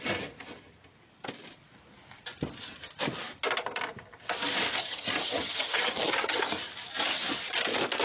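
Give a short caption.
Steel shovels scraping and scooping into sand and gravel, with gravel tipped into metal wheelbarrows, in repeated crunching strokes.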